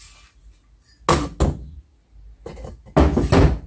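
Knocks and thuds in a workshop: a pair of sharp knocks about a second in, a few softer ones, then a louder pair near the end.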